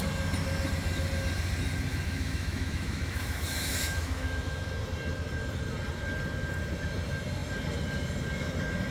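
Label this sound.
passenger train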